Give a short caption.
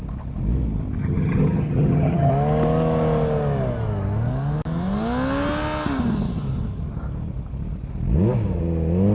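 Small motorcycle's engine running under way, its pitch rising and falling as the throttle is opened and closed.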